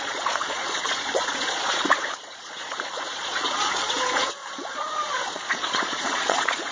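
Water pouring from a pipe into an aquaponics fish tank, a steady splashing and trickling with many small splashes.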